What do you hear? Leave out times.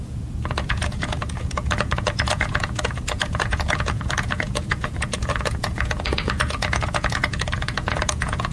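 Steady, fast typing on a custom 60% mechanical keyboard (Grid 600 case, DZ60RGB PCB) fitted with lubed Gateron Ink linear switches on an acrylic plate with dampening foam. The keystrokes come in a dense, uneven stream of clicks.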